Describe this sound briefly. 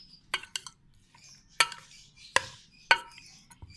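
A white spoon stirring marinated chicken pieces in a stainless steel bowl: about a dozen irregular clinks as the spoon knocks against the steel, with softer stirring noise between them.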